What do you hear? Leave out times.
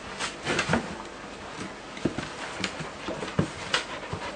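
Puppies playing with their mother dog: small scattered dog sounds, scuffling and rustling against the bedding, with short irregular taps and brushes.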